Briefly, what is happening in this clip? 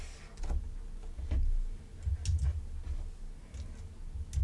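Pen stylus working on a Huion pen tablet: irregular taps and short scratchy strokes, mixed with dull low thumps.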